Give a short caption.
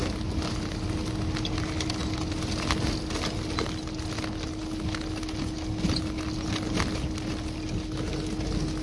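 Tofaş Kartal car driving over a rough dirt track, heard from inside the cabin. The engine runs with a steady hum under a low road rumble, and the body knocks and rattles over the bumps.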